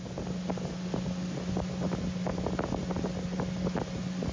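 Pontoon boat's outboard motor running at cruising speed with a steady low hum. Wind buffets the microphone, and there are frequent short, irregular knocks.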